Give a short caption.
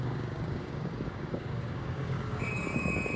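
Steady low rumble of city traffic.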